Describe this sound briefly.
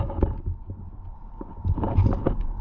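Climbing gear on a harness clinking and rattling (carabiners, quickdraws and cams knocking together) amid scuffing of hands and shoes on rock, over a steady low wind rumble on the microphone.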